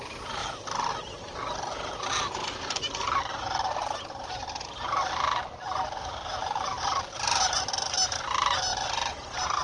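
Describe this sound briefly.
A large flock of sandhill cranes calling, their rolling bugle calls overlapping without a break.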